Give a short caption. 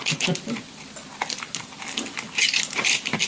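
A puggle gnawing on a big rawhide bone.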